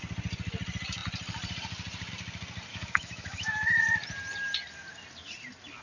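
Birds chirping, with one clear whistled call about three and a half seconds in, over a low, fast, even pulsing throb that fades out shortly after.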